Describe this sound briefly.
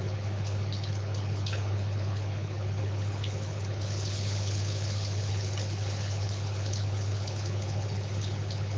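Breaded potato balls deep-frying in a pan of hot oil: steady bubbling and crackling with scattered small pops over a steady low hum.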